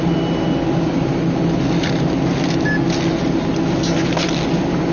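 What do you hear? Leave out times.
Steady low droning hum of supermarket refrigerated produce cases and ventilation.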